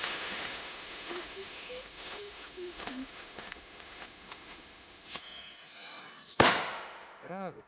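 Black Scorpion Super Whistling firecracker: the lit fuse hisses for about five seconds, then a loud whistle falls steadily in pitch for just over a second and ends in a sharp bang.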